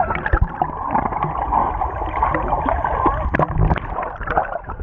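Muffled underwater churning and bubbling heard with the microphone under the surface, with several dull knocks and bumps. The higher sounds are cut off, as they are underwater.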